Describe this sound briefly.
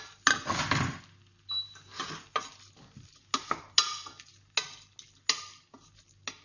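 Wooden spatula stirring chicken and diced potatoes in a stainless steel pot.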